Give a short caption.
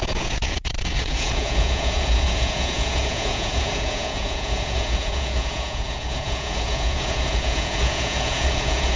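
Steady rushing wind noise on the microphone of a camera riding on a moving motorcycle, with the motorcycle's engine running underneath.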